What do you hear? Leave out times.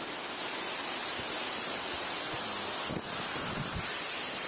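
Waterfall cascading down a rock face, close by: a loud, steady rush of water.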